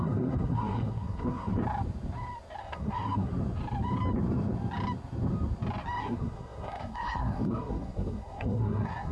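Sandhill cranes calling in flight: a long run of short, repeated bugling calls that die away near the end, over a steady low rumble.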